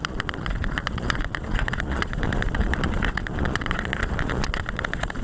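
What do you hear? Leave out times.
Wind buffeting the microphone over a continuous rumble and many small knocks and rattles from a camera carried along on a bicycle ride over bumpy, leaf-covered forest ground.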